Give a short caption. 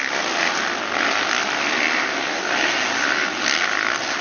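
Engines of several motocross bikes racing past, running hard and overlapping in one continuous drone.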